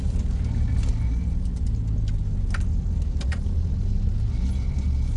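Tuned Toyota Supra's engine idling with a steady low rumble, heard from inside the cabin, with a couple of light clicks about halfway through.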